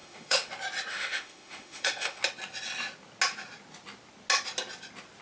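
Metal cutlery clinking and scraping against a ceramic bowl while chicken stew is spooned out, with about five sharp clinks and soft scraping between them.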